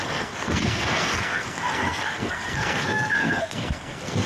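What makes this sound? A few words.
handling noise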